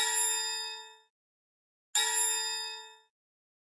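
Two bell-like chime strikes about two seconds apart, each ringing out and fading within about a second.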